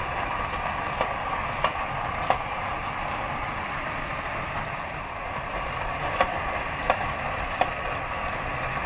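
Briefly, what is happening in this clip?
Battery-powered TrackMaster toy train engines running on plastic track: a steady motor whir and wheel rattle, with occasional sharp clicks.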